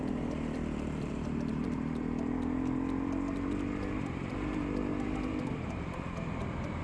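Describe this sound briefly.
2008 KTM 250 EXC-F's single-cylinder four-stroke engine running under way on a dirt trail, its revs rising and falling with the throttle and gear changes.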